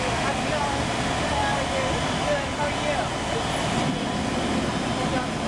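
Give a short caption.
Fire engines' diesel engines running steadily at the scene, a loud constant drone with several steady tones over a low rumble.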